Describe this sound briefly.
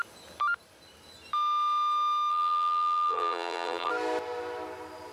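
Amtrak passenger cars rolling past close by, the wheels squealing on the rail.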